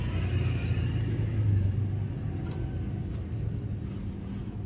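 Road traffic passing on the street: a low vehicle engine rumble that swells about one and a half to two seconds in, then settles to a steady drone.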